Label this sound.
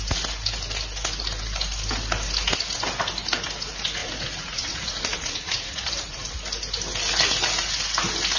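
frying oil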